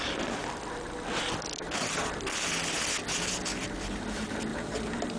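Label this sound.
sewing machine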